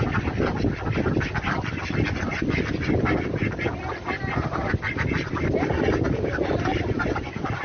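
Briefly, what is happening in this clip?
A flock of domestic ducks quacking continuously, many calls overlapping at once.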